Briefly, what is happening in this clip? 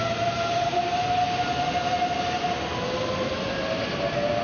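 Keihan electric commuter train running on the line: a steady rumble of wheels on rails with a motor whine that rises slowly in pitch.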